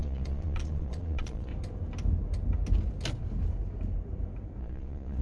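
Steady low rumble of a moving vehicle, with light clicks or rattles scattered irregularly through it.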